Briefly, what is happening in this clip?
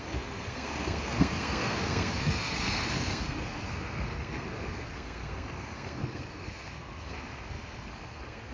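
Small waves washing in on a rocky shore.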